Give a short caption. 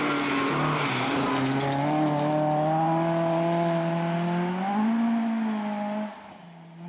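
Three rally cars, one after another, driving hard past on a gravel stage: engines held at high revs with pitch dips at gear changes and lifts, over a hiss of tyres on loose gravel. Each pass is cut off suddenly.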